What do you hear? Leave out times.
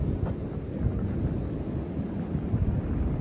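Ocean surf breaking on a rocky reef shore: a steady, surging rush of waves, with wind rumbling on the microphone.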